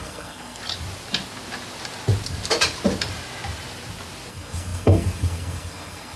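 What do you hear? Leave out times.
Glasses and bottles clinking and knocking on a tabletop as they are handled, with scattered light ticks between. The loudest knock.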